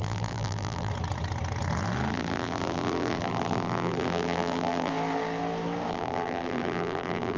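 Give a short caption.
Drag-race car's engine idling at the starting line with a steady, rapid pulse.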